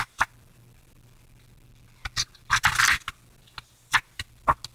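Paper pages of a workbook being flipped and handled: a series of short, dry rustles, with the loudest, densest cluster about two to three seconds in.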